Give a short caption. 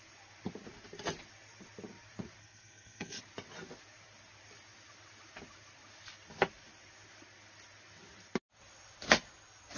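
Kitchen knife chopping through fresh bamboo shoots onto a cutting board.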